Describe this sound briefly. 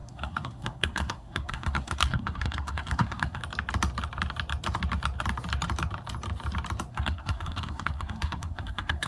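Continuous typing on a Daisy 40% mechanical keyboard with lubed Cherry MX Yellow linear switches, a POM plate and XDA-profile keycaps: a dense stream of keystrokes with a few brief pauses.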